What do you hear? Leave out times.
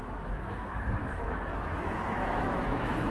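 A car driving past on the street.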